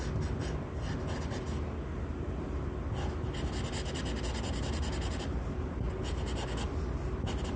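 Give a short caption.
Sharpie marker tip scratching on lined paper in quick back-and-forth strokes as it fills in a small dark area. It comes in several stretches of scratchy hiss.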